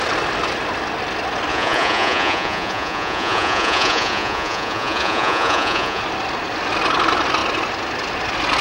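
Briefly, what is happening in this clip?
A diesel locomotive engine running steadily at the station.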